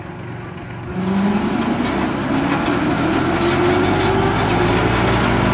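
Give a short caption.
Solis 26 hp compact tractor's engine idling.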